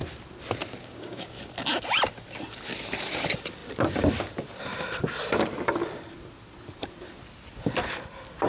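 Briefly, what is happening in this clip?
Irregular bursts of rasping and scraping with sharp clicks from a solar-panel cable being handled and pulled across wooden decking while it is hooked up to a portable power station.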